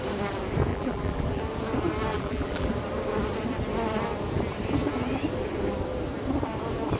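Honeybees buzzing at a hive entrance, several bees flying close past at once, their buzzes rising and falling in pitch as they come and go.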